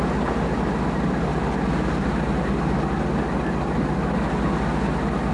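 Fishing boat's engine running steadily underway, a low drone under a steady rush of water past the hull.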